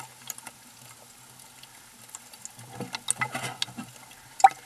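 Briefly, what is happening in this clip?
Water lapping and splashing at the hull of a small ocean rowing boat, with irregular clicks and knocks over a low steady hum.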